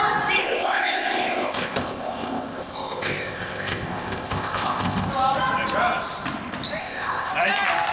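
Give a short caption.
Basketball being dribbled on a hardwood gym floor, with indistinct voices calling out in the echoing hall.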